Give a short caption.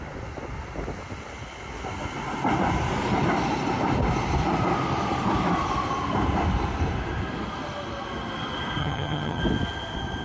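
Kinkisharyo P3010 light-rail train of the LA Metro E Line pulling into the station.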